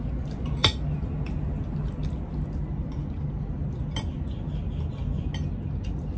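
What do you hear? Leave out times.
Metal spoons and forks clinking and scraping on ceramic plates during eating, as scattered short clicks.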